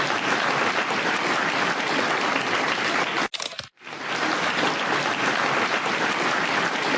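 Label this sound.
applause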